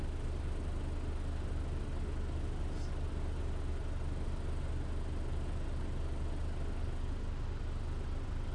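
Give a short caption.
Steady low rumble of a 2003 Gillig Advantage transit bus's engine and drivetrain heard from inside the passenger cabin.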